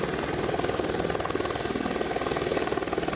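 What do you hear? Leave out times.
Helicopter hovering overhead while carrying a load on a long sling line.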